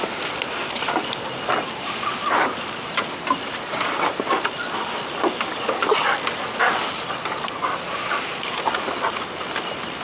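A dog's claws clicking and tapping on wooden deck boards as it walks and shifts about, in irregular taps.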